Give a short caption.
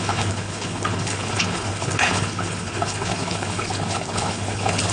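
Pot of chicken soup simmering on a stove, a faint steady bubbling hiss over a constant low hum, with a few sharp clicks and knocks now and then.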